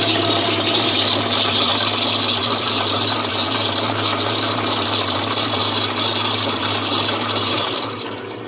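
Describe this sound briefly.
1967 Rockwell 14-inch lathe running in back gear at its slowest speed with the headstock cover off: the gears churn and splash through the oil bath over a steady hum from the rotary phase converter.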